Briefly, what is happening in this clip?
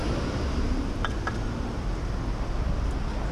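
Steady street and traffic noise heard from a moving bicycle, with wind rumbling on the camera microphone.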